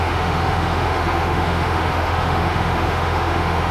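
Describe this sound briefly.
Kässbohrer PistenBully snowcat's diesel engine running with a steady, even drone.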